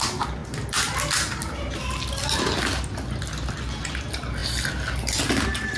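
Crisp pani puri shells being cracked open with the fingers and dipped into small bowls of pani: scattered faint cracks and clicks, a few sharper ones in the first second and a half, with light liquid sounds.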